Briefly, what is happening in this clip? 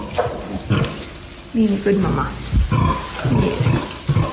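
A sow and her newborn piglets grunting and squealing in short, irregular bursts, with a voice mixed in.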